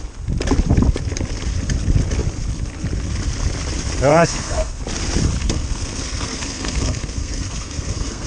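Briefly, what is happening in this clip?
Full-suspension electric mountain bike ridden fast down a dirt and leaf-strewn trail: wind rushing over the handlebar camera's microphone, tyres rumbling over the ground, and the bike knocking and rattling over bumps.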